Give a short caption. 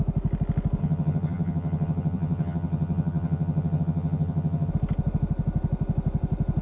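2007 Suzuki Burgman 400 scooter's single-cylinder four-stroke engine idling steadily with an even, rapid pulsing beat.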